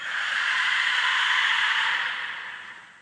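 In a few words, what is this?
breathing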